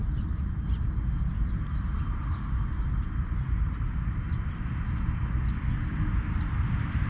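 Wind buffeting the microphone as a steady, flickering low rumble, with faint short bird chirps above it.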